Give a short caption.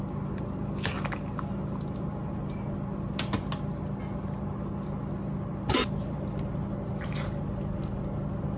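Thick stew being stirred in a slow cooker's crock with a silicone spatula: soft squishing with small clicks, and two sharp knocks of the spatula against the pot, over a steady low hum.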